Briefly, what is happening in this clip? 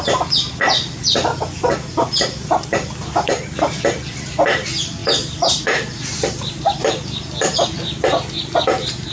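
Chickens clucking.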